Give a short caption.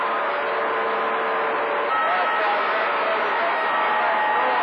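CB radio receiver on channel 28 picking up distant skip signals: steady static hiss with faint whistling tones and weak, garbled voices under the noise.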